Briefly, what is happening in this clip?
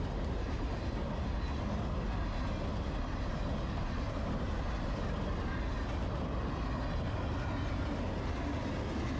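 Freight train cars rolling past at about 49 mph: a steady, loud rumble and clatter of steel wheels on the rails.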